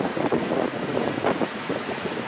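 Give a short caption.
A motorboat with twin outboards running at speed: a steady rush of churning, splashing wake water, with wind on the microphone.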